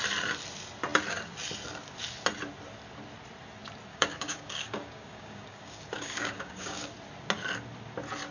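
Metal spatula scraping and clinking against a thick stainless-steel frying pan while stirring a thin yellow spice sauce, in uneven strokes that are loudest at first and die away near the end.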